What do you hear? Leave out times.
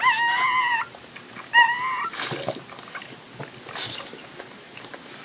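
Newborn bull pei puppies squeaking and whining while nursing: four or five short high cries that bend in pitch.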